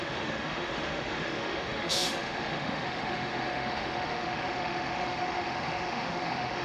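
Fire engine running steadily at the scene, a constant mechanical drone with a faint steady tone through it. A short hiss comes about one and a half seconds in.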